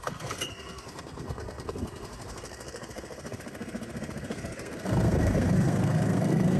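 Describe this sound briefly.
Small 2-horsepower outboard motor running steadily.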